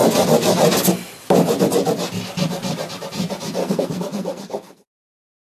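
Quick repeated strokes of a drawing tool rubbing on paper, breaking off briefly about a second in, then starting again sharply and fading out about four and a half seconds in.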